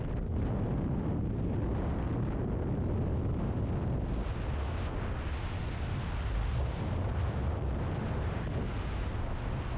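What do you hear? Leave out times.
Skydiving freefall wind blasting over the camera's microphone.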